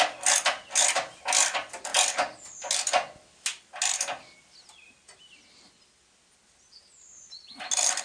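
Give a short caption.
Ratchet wrench clicking as it spins a new sacrificial anode rod down into its threaded port on top of a water heater tank. A few scattered clicks.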